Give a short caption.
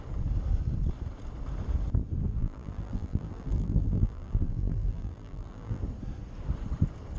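Wind buffeting the microphone of a mountain-bike-mounted camera at speed on a dirt singletrack descent, over an uneven rumble of tyres and bike rattling on the rough ground.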